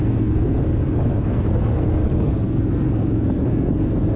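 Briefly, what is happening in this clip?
Harley-Davidson motorcycle's V-twin engine running steadily at highway cruising speed, heard from the rider's own bike, with wind and road noise. The engine note holds the same pitch throughout, with no gear changes or revving.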